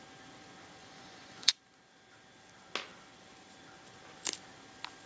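Tangled audio/USB cable of a mini speaker being untangled by hand: a few sharp clicks and knocks, the loudest about two seconds in, over a steady faint hiss.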